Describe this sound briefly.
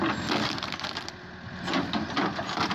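Cat 428C backhoe loader's diesel engine running under load as the backhoe bucket digs out a large poplar stump. Frequent sharp knocks and cracks come from the bucket working through soil and roots, and the engine sound drops briefly a few times.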